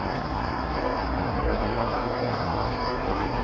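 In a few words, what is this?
insect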